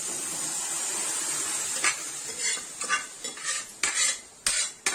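Tempering of fried onions in hot oil in a kadai sizzling as mashed dal and greens are poured in from a pressure-cooker pot, a steady hiss for about two seconds. After that, a steel ladle scrapes and clinks against the metal pots in a series of short strokes.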